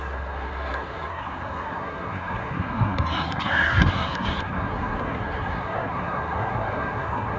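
Steady faint outdoor background noise, with a few soft thumps about two and a half to three and a half seconds in and one short faint high tone.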